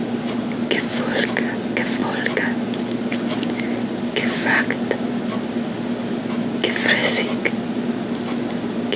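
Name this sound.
whispering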